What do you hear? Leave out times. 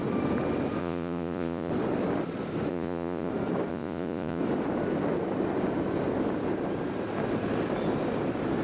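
Steady rumble of road and engine noise from a moving vehicle, with wind on the microphone.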